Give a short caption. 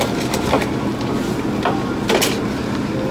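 Steady low room hum with a few light clicks and knocks of small objects being handled.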